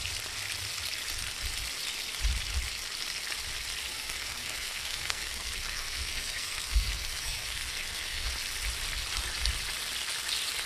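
Food frying on a hot plate with a steady sizzle, broken by a few dull low thumps.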